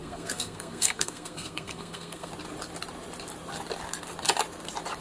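Cardboard packaging being handled: light, scattered clicks and short scrapes as a boxed microphone is slid out of its blue outer cardboard sleeve.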